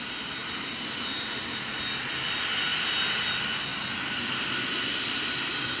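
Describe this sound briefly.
Embraer 175 regional jet's twin turbofan engines at takeoff power: a steady roar with a high-pitched fan whine, gradually growing louder.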